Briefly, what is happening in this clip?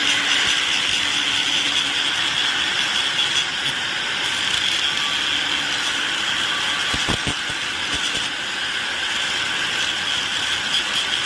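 Angle grinder running with its disc pressed against the edge of a small aluminium strip, grinding it.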